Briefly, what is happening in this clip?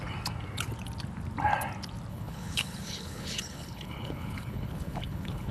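Close-miked mukbang eating sounds: wet chewing, lip smacks and squelches as saucy chicken and boiled bok choy are eaten by hand.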